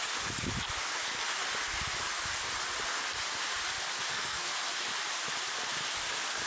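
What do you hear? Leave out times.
Steady hiss of cross-country skis sliding over snow, with irregular low gusts of wind buffeting the microphone.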